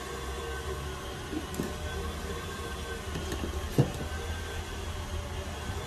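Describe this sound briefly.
Steady hum of kitchen machinery with scattered light clicks and knocks from utensils and containers being handled on a steel counter.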